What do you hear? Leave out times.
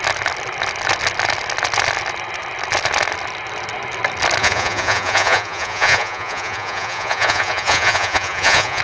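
Rattling and knocking of a bike-mounted action camera jolted by the road surface, over a steady rush of wind and tyre noise from a road bike riding on asphalt.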